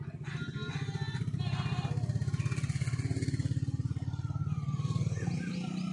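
An engine idling with a fast, even pulse, its pitch shifting up slightly near the end.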